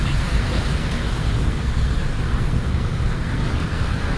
仁祥公園, Zhongli Dist., Taoyuan City - in the Park
in the Park, Traffic sound, Binaural recordings, Sony PCM D100+ Soundman OKM II
Taoyuan City, Taiwan, 29 November, 08:35